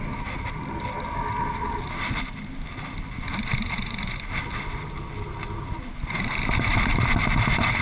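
Spinning reel being cranked and rod handled close to the microphone: steady low rubbing and handling noise, with a louder run of rapid, irregular clicks and knocks in the last two seconds.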